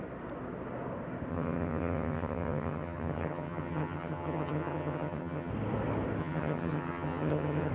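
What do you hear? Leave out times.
Several Hawker Hurricanes flying past in formation.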